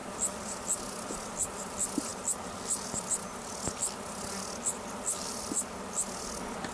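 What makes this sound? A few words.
cricket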